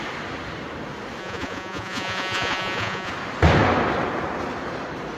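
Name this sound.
thud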